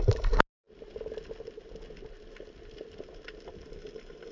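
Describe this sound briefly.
Underwater sound picked up by a diving camera: a steady rush of water and bubbling with a dense crackle of tiny clicks.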